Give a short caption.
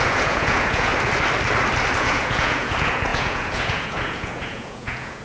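A large audience applauding.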